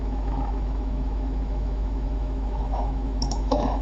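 Steady low electrical hum with a few faint clicks near the end, a computer mouse button being clicked.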